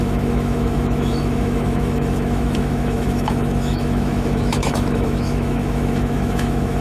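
Steady low hum with a few small clicks and taps as craft supplies are handled on the work mat, including a quick cluster of three clicks about four seconds in.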